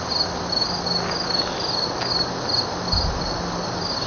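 Insects chirping in a steady rhythm, about two short high chirps a second.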